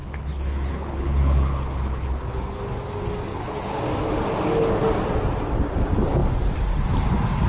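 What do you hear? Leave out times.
Wind noise buffeting the microphone of a camera riding on a bicycle over stone paving, swelling and easing as the bike moves, with road traffic along the street beside it.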